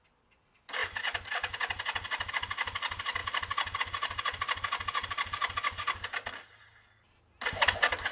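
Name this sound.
motorcycle starter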